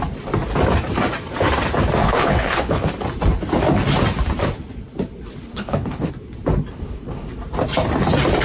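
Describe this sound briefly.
Several kittens scampering and wrestling on the fabric floor of a pop-up playpen: irregular scuffling, rustling and soft paw patter, coming in spells with short lulls.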